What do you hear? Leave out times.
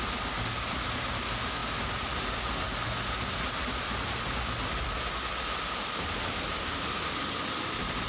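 Muddy flash-flood water rushing steadily, a loud constant noise with no let-up.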